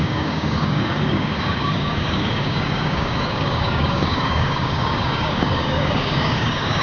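Model train running along the layout track, a steady rumbling whir of wheels and motor. The sound cuts out for an instant just after the start, then carries on.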